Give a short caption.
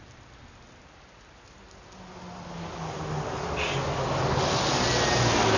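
A city bus approaching.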